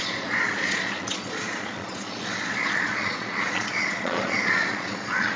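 Crows cawing over and over in the background, with the soft sounds of rice being mixed by hand on a steel plate and a mouthful being eaten; a louder sound comes a little past three and a half seconds in and again near the end.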